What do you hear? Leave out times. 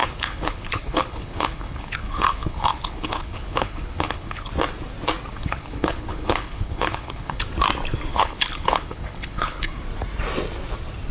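Biting and chewing a frozen slab of shaved ice with passion fruit pulp.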